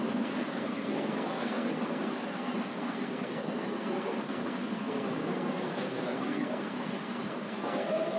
lyon - biennale d'art contemporain, redlake
13 September 2011, 17:27